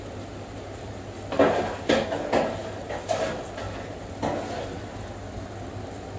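Dishes and utensils clattering in a kitchen: about five sudden knocks between one and a half and four and a half seconds in, the first the loudest, over a steady low hum.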